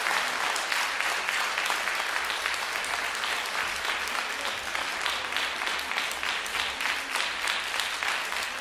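Audience applauding: dense, even clapping throughout.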